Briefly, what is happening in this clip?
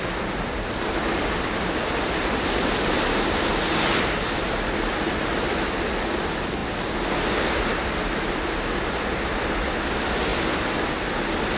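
Heavy rain on a moving car and tyres hissing on the wet road, heard from inside the car.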